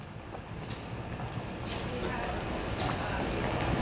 North Capitol Street, Washington, DC, USA - Union Station Metro
Down in the metro station at Union Station.
Thursday afternoon.